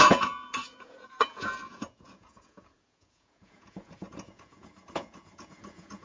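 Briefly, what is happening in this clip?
Kitchenware being handled: scattered clinks and knocks of dishes and utensils.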